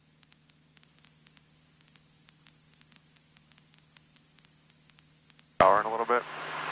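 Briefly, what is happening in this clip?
Cockpit headset intercom audio: three short bursts of radio-like speech, each cutting in and out abruptly, over a steady low hum and faint static hiss.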